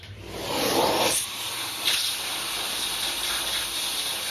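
Vacuum nozzle pressed against an AirPod's speaker grille, sucking air through the mesh with a steady hiss. The hiss builds about half a second in and eases near the end. It is drawing loosened dirt out of the clogged grille.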